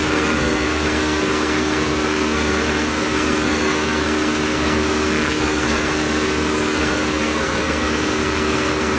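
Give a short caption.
Steady machine hum with a few fixed tones over an even hiss, unchanging throughout.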